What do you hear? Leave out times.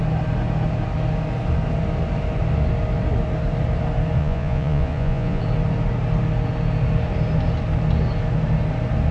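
Large ships' engines running steadily as a cruise ship and its tug move along the river: a continuous low rumble under a constant mechanical hum.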